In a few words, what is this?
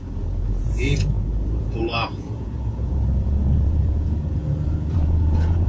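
car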